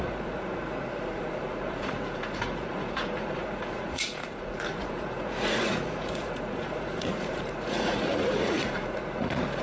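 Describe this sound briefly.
A cardboard box being opened by hand.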